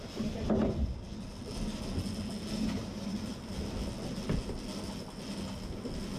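Fishing boat's engine running with a steady low drone under wind and water noise, with a knock about a second in and another after about four and a half seconds.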